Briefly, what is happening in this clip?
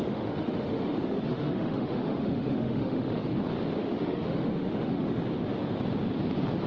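Steady rushing wind noise buffeting the microphone.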